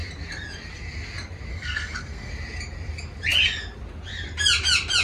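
Cockatiels in breeding cages squawking: scattered short, shrill calls, with a louder one midway and a quick run of three or four near the end.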